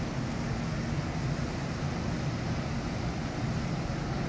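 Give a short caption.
Steady low rumble of the coal-burning steamship SS Badger passing close by, mixed with the wash of water and wind on the microphone.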